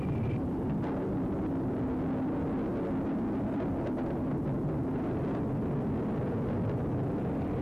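Loud, steady jet-engine roar mixed with wind noise on an aircraft carrier's flight deck.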